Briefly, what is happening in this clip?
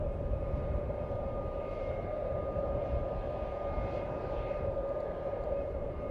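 Bombardier Global 7500 business jet's turbofan engines running at low power as the jet taxis: a steady jet whine with a constant high tone over a low rumble.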